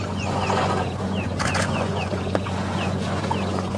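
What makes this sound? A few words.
bird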